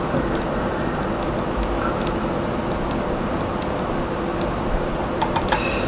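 Scattered light, irregular clicks of a computer mouse and keyboard, over a steady hiss and hum from the microphone.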